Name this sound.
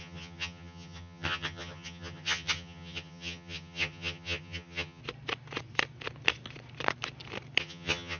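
handling noise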